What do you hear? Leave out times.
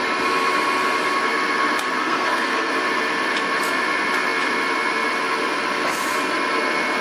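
CNC milling machine drilling the case-stud holes in an air-cooled VW engine case.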